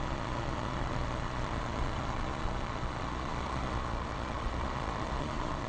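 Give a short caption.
Honda CBR500R's parallel-twin engine pulling away from a standstill.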